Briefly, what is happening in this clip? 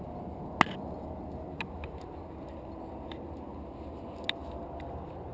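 A few sharp clicks and knocks of climbing gear and hands against granite as a climber moves up a slab.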